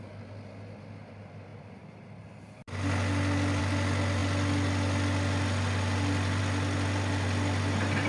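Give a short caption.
Case 570ST backhoe loader's diesel engine running close by with a steady, loud note.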